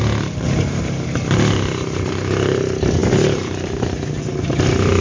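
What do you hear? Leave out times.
WSK two-stroke single-cylinder motorcycle engine running while riding, its note rising and falling with the throttle.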